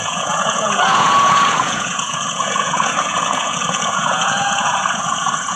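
Domestic geese eating wet feed: a steady watery slurping and dabbling as their bills work through a soaked mash of leftover rice and paddy grain.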